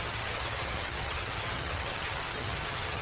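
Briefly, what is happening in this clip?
A steady, even rushing noise like pink noise, hissy on top with a low rumble beneath.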